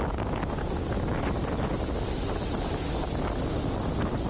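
Steady rush of wind buffeting the microphone on a small boat running at speed, with the boat's motor and the water rushing along the hull underneath.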